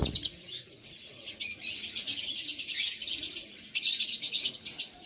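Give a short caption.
A flock of caged lovebirds, peach-faced euwing mutations and Fischer's, chattering with continuous, dense high-pitched chirps.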